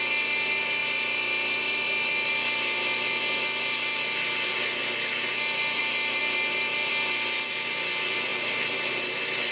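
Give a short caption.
Belt grinder running with a steady motor-and-belt whine, as the steel fittings of a bayonet hilt are pressed against the abrasive belt. A high grinding hiss comes and goes as the metal is put on and lifted off.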